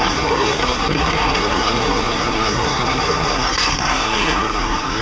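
Walk-behind lawn mower's small engine running faintly at a steady speed, with a light tap about four seconds in.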